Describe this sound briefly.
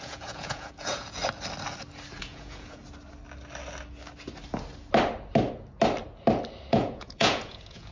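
Wet concrete being stirred and packed inside a square steel tube, a gritty scraping and rubbing.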